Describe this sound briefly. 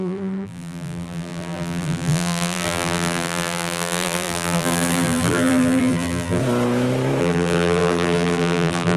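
Turbocharged four-cylinder rally cars, among them a Ford Fiesta and a Mitsubishi Lancer Evolution, passing at speed on wet tarmac in several separate passes. Engine pitch climbs and drops again and again as the drivers rev through the gears and brake.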